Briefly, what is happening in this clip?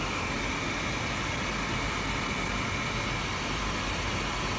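Steady, unchanging jet engine and airflow noise heard inside the cockpit of a Tornado GR4 in flight, from its twin RB199 turbofans.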